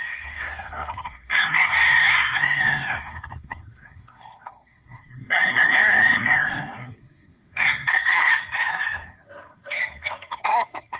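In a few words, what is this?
rooster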